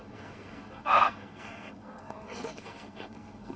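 A single short puff of breath blown over a spoonful of hot soup to cool it, about a second in.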